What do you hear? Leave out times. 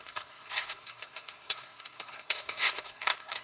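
Metal and plastic parts of a Mr. Heater Buddy propane heater clicking, knocking and rattling as it is taken apart by hand with a screwdriver.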